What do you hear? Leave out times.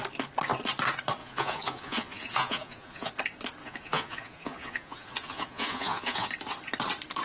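Close-up eating sounds: a mouthful of sausage-and-cheese salad being chewed while a small plastic fork scrapes and taps inside a plastic tub. It comes across as a dense, irregular run of small sharp clicks.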